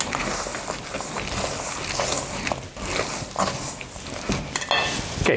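A spoon stirring a thick, sticky panforte mixture of nuts, candied peel and syrup in a stainless steel bowl. It makes irregular scraping and squishing, with occasional soft knocks against the bowl. A man's voice starts near the end.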